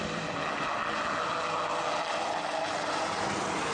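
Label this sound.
outboard motor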